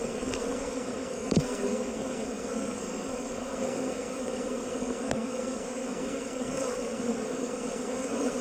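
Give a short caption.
Honeybees buzzing steadily from an open hive full of bees, a strong colony.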